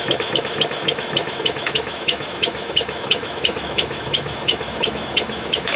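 Inverted wig-wag model steam engine running on compressed air, with a regular ticking beat from each stroke. The beat slows from about five to about three a second as the air is turned down toward its slowest steady run.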